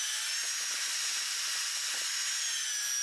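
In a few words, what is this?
belt sander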